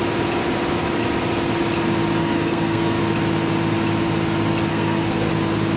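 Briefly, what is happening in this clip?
Hino truck's diesel engine pulling hard in first gear up a steep mountain road, heard from inside the cab as a constant drone that holds one pitch throughout.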